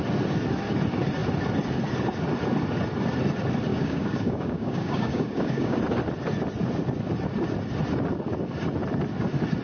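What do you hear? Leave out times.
Passenger train running on the rails while picking up speed, heard from an open coach window: a steady rush of wheel and wind noise with the clickety-clack of wheels over rail joints.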